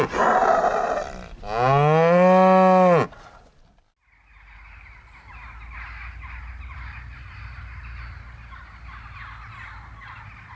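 Beef cattle mooing: the tail of one moo, then a single long, loud moo that cuts off suddenly. After that, a faint, continuous chatter of a distant flock of birds calling.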